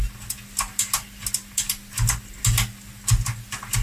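Irregular clicks and light knocks from fingers working the front-panel knobs and switches of a Tektronix 5103N oscilloscope, about a dozen in all, over a steady low hum.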